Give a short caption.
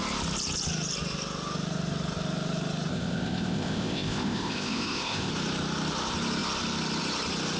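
Go-kart engine running under throttle as the kart laps the track, its pitch wavering up and down through the corners.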